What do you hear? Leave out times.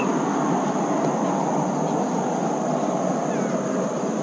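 Steady high-pitched insect drone from the marsh over a low background hiss.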